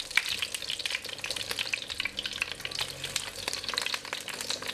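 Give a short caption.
Green bell pepper strips frying in hot oil in a non-stick pan: a steady, dense sizzle full of fine crackles.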